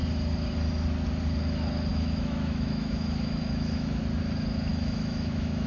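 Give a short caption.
A steady low hum.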